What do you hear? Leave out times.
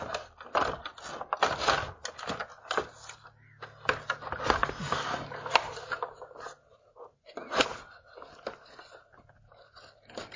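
Hard plastic parts of a Mercedes-Benz S-Class LED headlight scraping, clicking and knocking as the projector unit is worked free of its clips and pulled out of the housing. The noises come irregularly.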